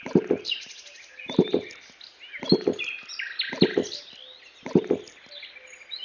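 Birds chirping and twittering, with a cow's drinking gulps: a low double sound repeating about once a second, five times.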